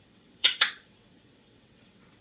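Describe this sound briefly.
African grey parrot making sharp clicking sounds.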